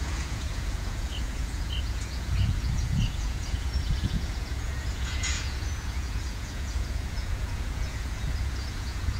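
Open-air ambience: a low steady rumble with scattered short bird chirps.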